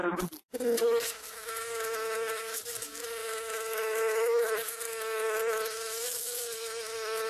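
Bees buzzing in flight: a steady, slightly wavering hum that starts about half a second in after a brief silence.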